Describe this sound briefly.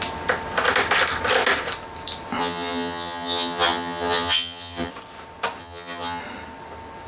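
Small screwdriver working screws out of the sheet-metal case of a Synology DS1815+ NAS.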